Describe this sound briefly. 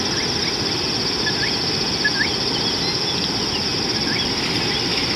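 Steady high-pitched chorus of insects.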